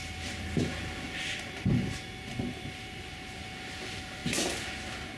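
Handling sounds as a velvet-covered necklace display bust is set down on a tabletop and another is picked up: a soft knock, then a sharper dull knock about one and a half seconds in, and a brief rustle near the end.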